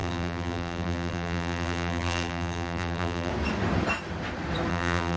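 Ballast hopper cars of a freight train rolling past: a steady rumble of steel wheels on rail with a few sharp clicks as wheels cross rail joints.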